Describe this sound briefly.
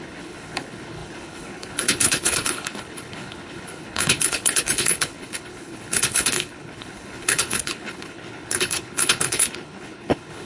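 Guinea pig drinking from a water bottle, its licking setting the metal sipper spout clicking in quick rattling runs.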